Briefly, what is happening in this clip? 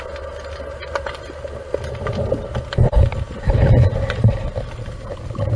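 Muffled underwater sound picked up through a camera housing: a faint steady hum with small clicks.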